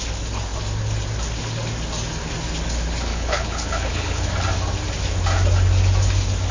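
Steady rain falling, with a continuous hiss and a low rumble close to the microphone.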